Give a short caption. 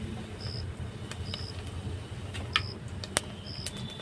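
Cumin seeds frying in hot mustard oil in a pot over a wood fire: a faint sizzle with scattered sharp crackles and pops. Short high chirps, often in pairs, sound now and then in the background.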